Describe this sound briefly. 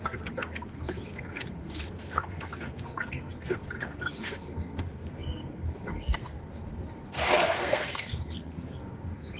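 Muddy water trickling and dripping as hands scoop mud and water from a shallow hole, with many small wet splashes.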